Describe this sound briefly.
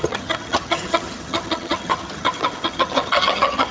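Chickens clucking.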